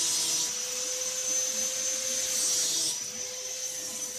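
Small geared DC motor of a hobby conveyor-belt and robotic-arm model running with a steady high whine and a rushing hiss that swells and fades.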